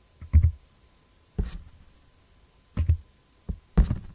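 Handling noise from a hand adjusting the webcam: a handful of dull knocks and bumps with quiet between, the loudest near the end.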